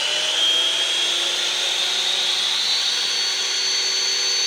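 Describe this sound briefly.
Electric concrete cutter (3200 W, 14-inch blade) switched on under no load.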